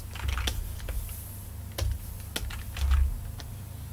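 Computer keyboard keys clicking in scattered, irregular keystrokes, several of them with a dull low thud, over a steady low hum.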